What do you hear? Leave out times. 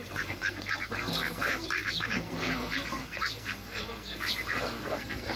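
A flock of domestic ducks quacking and calling, many short calls overlapping throughout.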